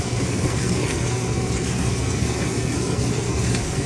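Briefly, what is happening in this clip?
Panasonic top-loading washing machine filling and agitating: water hisses as it pours into the tub while the motor hums in three bursts as it turns the load.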